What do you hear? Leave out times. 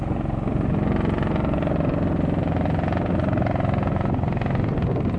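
Lockheed Martin C-130J Super Hercules's four turboprops and six-blade propellers running on final approach and touchdown, with a strong low hum as it passes close.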